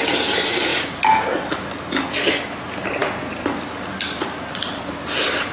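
Mukbang eating sounds: a slurp of sundae soup from a spoon, a sharp clink as the spoon is set into the earthenware pot, then chewing and smacking with a soft rustle of a tissue wiping the mouth.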